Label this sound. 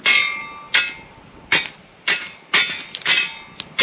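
shovel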